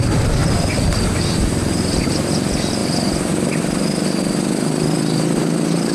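Insects trilling in a steady high note, with a few faint ticks of rod and reel handling.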